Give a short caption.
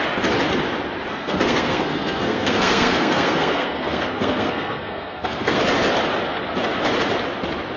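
Heavy gunfire: many shots overlapping in a dense, continuous, loud crackle that eases briefly a few times.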